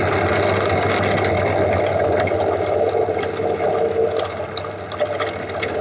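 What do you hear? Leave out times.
Pillar drill running with an end mill cutting a Woodruff key slot into a metal shaft from a 1955 Fordson Major tractor: a steady motor hum under a crackling, hissing cutting noise.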